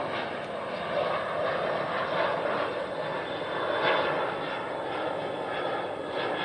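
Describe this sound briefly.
Jet airliner's engines at climb power as it climbs away after takeoff.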